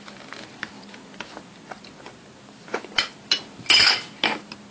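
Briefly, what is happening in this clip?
Small plastic toy pieces clicking and clinking as they are handled and dropped into a clear plastic box. There are a few sharp clinks.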